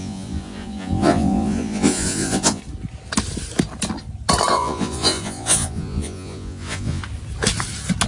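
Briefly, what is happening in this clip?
Scattered clinks, clicks and knocks of hand tools and metal parts being handled at a car's bare front wheel hub, with a few short hisses.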